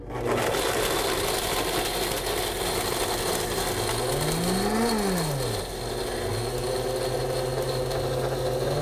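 Blendtec blender starting about half a second in and running at high speed, grinding liquid-nitrogen-frozen ice cream into a powder. Its pitch rises and falls twice.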